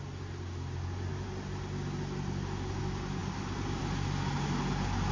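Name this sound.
boat engine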